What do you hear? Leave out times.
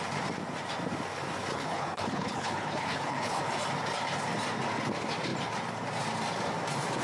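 Small ride-on amusement train rolling along its track, a steady running rumble with a continual clatter of wheel clicks over the rail joints.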